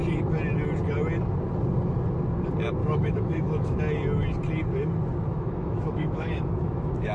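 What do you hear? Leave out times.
Steady road and engine noise of a car driving at motorway speed, heard from inside the cabin, with conversation going on over it.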